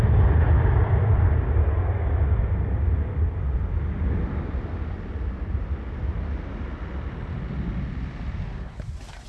Kastrup, Danmark - Plane taking off
Recorded at "Flyvergrillen" in December 2011 with a Zoom H2.